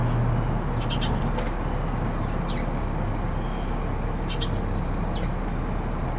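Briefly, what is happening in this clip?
Outdoor ambience with a steady background hiss and faint, scattered short bird chirps and ticks.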